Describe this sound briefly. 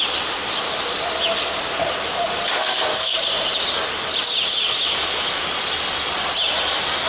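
Small birds chirping repeatedly in short clusters over steady outdoor background noise.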